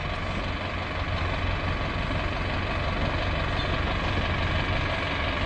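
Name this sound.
vehicle engine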